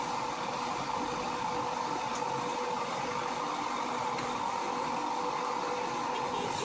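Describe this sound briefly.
Steady car engine and cabin noise heard from inside the car, with a constant hum running under it.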